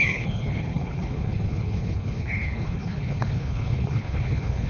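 Open-air ambience: a low steady rumble with a few short bird calls, two just after the start and one about two and a half seconds in.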